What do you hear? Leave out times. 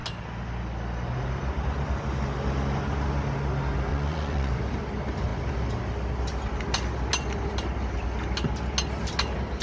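Construction-site noise: a low, steady rumble of heavy machinery runs throughout.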